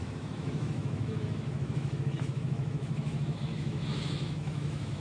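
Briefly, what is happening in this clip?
Haier 14 kg inverter top-load washing machine spinning its drum: a steady low hum and rumble with a few faint clicks. The machine is running normally, its FC error cured by a replaced PC board.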